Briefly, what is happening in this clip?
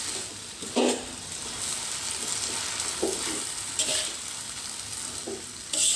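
Bayam (spinach) greens stir-frying in a metal wok: a steady sizzle.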